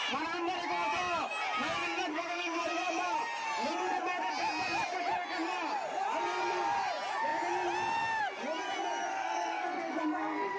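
A large crowd shouting and cheering, many voices overlapping loudly and without pause.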